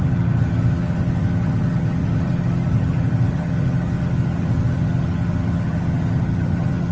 hum of electrical substation, Severodvinsk, Russia - hum of electrical substation
Hum of electrical substation.
Recorded on Zoom H4n.
Гул электроподстанции.
Arkhangelsk Oblast, Russia